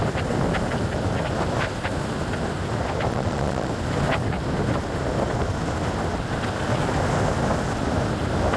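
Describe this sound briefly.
Gale-force wind and heavy surf breaking on a beach: a loud, unbroken rush of wind and waves, with the wind buffeting the microphone.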